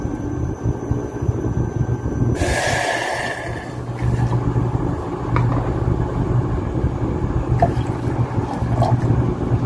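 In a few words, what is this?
pouring liquid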